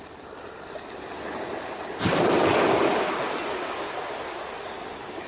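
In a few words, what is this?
ocean waves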